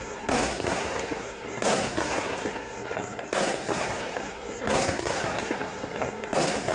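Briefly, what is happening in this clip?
Black Cat Space Race single-ignition firework cake firing shot after shot.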